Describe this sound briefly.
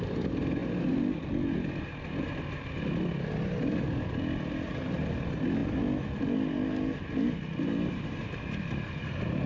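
KTM 300 XC two-stroke dirt bike engine under the rider, revving up and down continually as the throttle is worked along a tight, rutted woods trail.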